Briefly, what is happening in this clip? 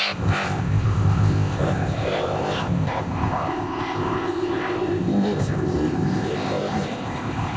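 Drift cars going round the circuit, engines revving up and down repeatedly as the throttle is worked through the corners, over a steady low drone.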